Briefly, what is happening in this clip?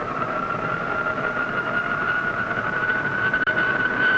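Jet engine running up for a catapult launch.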